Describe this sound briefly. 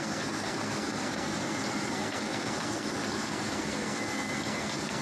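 Caterpillar D6N crawler dozer's diesel engine running steadily as it works dirt.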